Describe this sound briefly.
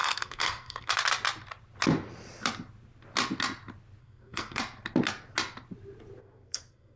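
Rubik's Clock puzzle being solved by hand.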